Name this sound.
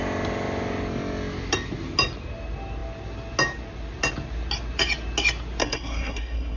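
cutlery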